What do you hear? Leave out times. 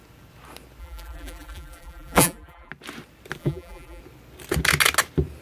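A metal pick poking and scraping at the rubber soles of old Nike sneakers to pop their air pockets.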